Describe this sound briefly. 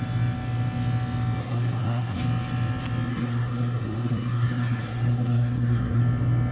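Walk-in cooler refrigeration equipment running, fan motors among it: a loud steady machine hum with a constant whine on top.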